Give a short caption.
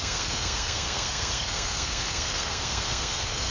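Campfire of damp split logs hissing steadily.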